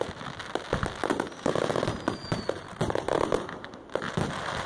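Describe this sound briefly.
Fireworks display.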